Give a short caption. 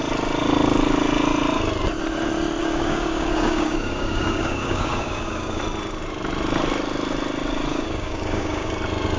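Farm bike engine running at low speed, its pitch rising and falling as the throttle is opened and eased off.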